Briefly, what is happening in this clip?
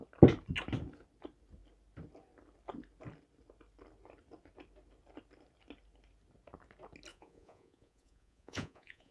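Close-up chewing of a chicken shawarma wrap: soft, wet mouth clicks and smacks.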